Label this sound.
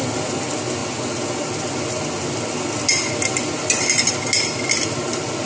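pot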